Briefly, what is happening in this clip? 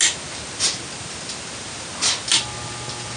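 Sharp clicks of a ceiling fan's wall switch being worked to set it to reverse.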